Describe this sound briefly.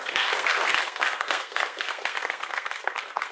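Audience applauding.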